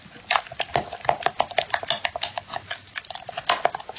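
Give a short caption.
Thick cold-process soap batter stirred by hand with a spatula in a plastic jug: irregular wet clicks and scrapes of the spatula against the jug's sides.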